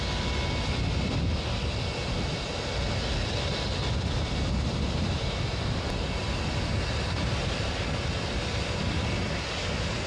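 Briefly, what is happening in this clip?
Jet engine noise from a B-1 Lancer bomber's four turbofans: a loud, steady rumble with hiss that swells and ebbs.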